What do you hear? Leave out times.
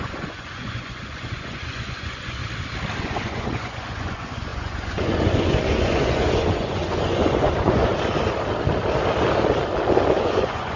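An engine running over a low rumble.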